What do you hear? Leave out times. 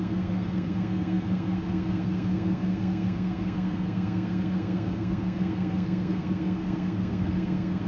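Jet airliner's engines and rushing air heard from inside the passenger cabin: a loud, steady drone with a low hum.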